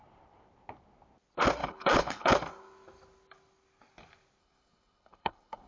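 Airsoft gunfire: a quick cluster of about five sharp cracks about one and a half seconds in, with a few lighter single clicks scattered before and after.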